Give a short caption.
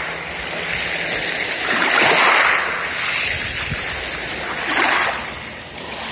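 Small Black Sea waves washing in over a shingle beach of small pebbles.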